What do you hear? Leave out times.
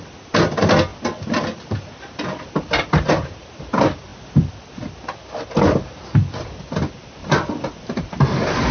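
Things being handled and set down: an irregular string of light knocks and clicks.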